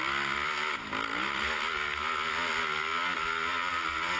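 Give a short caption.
Honda TRX300EX quad's single-cylinder four-stroke engine heard from on board under race throttle, its pitch rising and falling over and over.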